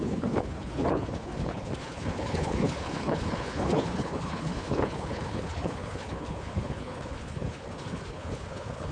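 Small diesel locomotive running as it rolls slowly past, loudest at the start, with short knocks at irregular intervals as it moves along the track.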